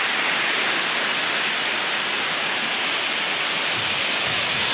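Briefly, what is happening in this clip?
Waterfall's steady rush of falling water.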